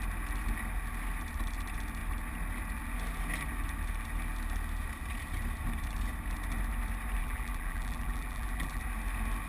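Land Rover Defender driving along an unsurfaced green lane, its engine and drivetrain giving a steady low rumble.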